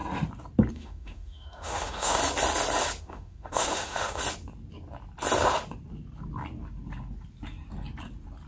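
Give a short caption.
Close-miked eating sounds: wet chewing and mouth clicks on instant black-bean noodles, with crunching of frozen spring onion.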